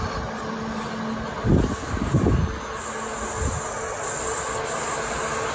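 A coupled Kintetsu limited express electric train (30000 series Vista Car and 22600 series Ace) starting to pull away from the platform: a steady electrical hum with a cluster of low thumps about one and a half seconds in, then a faint high whine comes in as it starts to move.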